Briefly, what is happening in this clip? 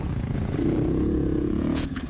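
Four-stroke Husqvarna dirt bike engine running hard.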